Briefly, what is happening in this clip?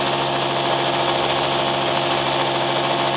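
A vehicle engine running steadily at constant speed.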